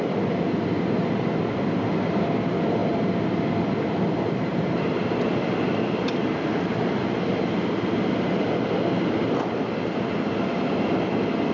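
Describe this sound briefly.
Steady, loud roar of jet aircraft running on an airfield flight line.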